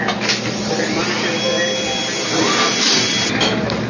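Dental equipment hissing steadily for about three seconds, with a louder burst near the end before it cuts off.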